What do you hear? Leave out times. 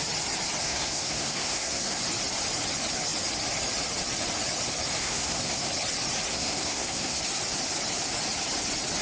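Waterfall, a steady rush of falling water cascading over rock steps, with a strong hiss in the highs.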